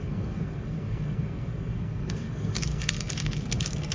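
Foil wrapper of a sealed Fortnite Series 3 trading-card pack crinkling as it is picked up and handled, a quick run of crackles starting about two seconds in, over a steady low hum.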